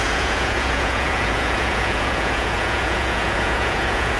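Scania R450 truck's 13-litre inline-six diesel engine idling steadily.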